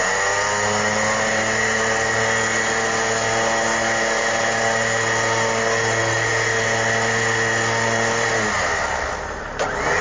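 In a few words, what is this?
winch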